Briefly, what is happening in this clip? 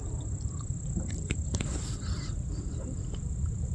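Insects, likely crickets, trilling steadily in the grass as one continuous high-pitched buzz, with a low rumble underneath and a few faint clicks.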